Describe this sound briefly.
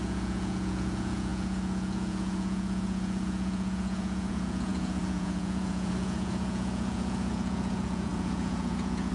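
Ford GAA 18-litre V8 of an M7B1 Priest self-propelled howitzer running at low speed as the tracked vehicle drives slowly past, a steady low engine note.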